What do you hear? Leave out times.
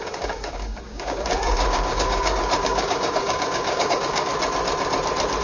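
Brother electric sewing machine stitching a seam through fabric, a fast even run of needle strokes.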